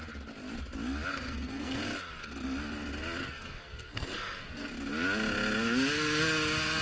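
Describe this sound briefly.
2014 KTM XC-W 250 two-stroke dirt bike engine revving up and down as it is ridden along a trail.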